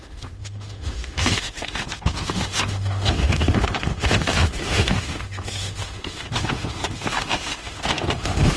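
Crinkling, rustling and clicking of a new cabin air filter and its plastic wrapping being unwrapped and handled, with irregular clicks and rustles from about a second in.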